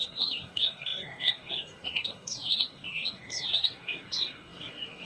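Small birds chirping: a continuous run of quick, high chirps that slide downward in pitch, several a second and overlapping.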